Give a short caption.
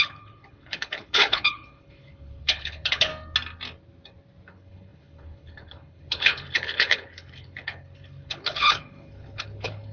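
Steel pin and chain clinking and rattling against a rusty steel frame, in short clusters of knocks several times over, some ringing briefly.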